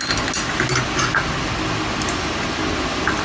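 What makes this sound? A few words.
disc brake rotor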